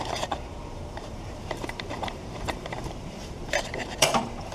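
Handling noise from a camera being carried by hand: a low rumble with scattered clicks and knocks, busier near the end.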